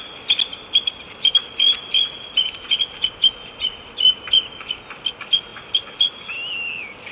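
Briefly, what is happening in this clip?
Bald eagles calling.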